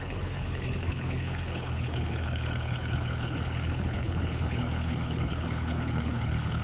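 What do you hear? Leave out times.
Kubota 4x4 farm tractor's diesel engine running steadily while the tractor pulls a rotavator through flooded paddy mud, with a higher whine that drifts in pitch.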